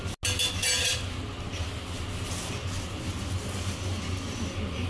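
Steady low hum of kitchen machinery, with a brief crinkle of plastic gloves and piping bag about half a second in as a donut is handled.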